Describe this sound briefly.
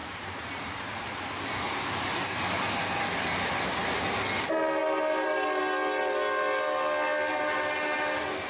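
Norfolk Southern diesel freight locomotive horns sounding a chord of several tones.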